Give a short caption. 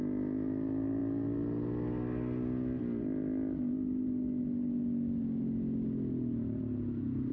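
Honda MSX125 (Grom) single-cylinder four-stroke engine running under way on the road. Its revs dip and climb back several times as the throttle is eased and opened again.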